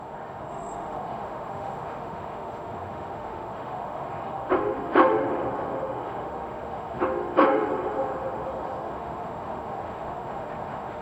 Sound effects > Other mechanisms, engines, machines
A historic steam train chugs by slowly pulling some holiday tourists. A couple of short toots of the whistle as it heads off into the distance.
train, railroad, steam-train, locomotive, steam, historic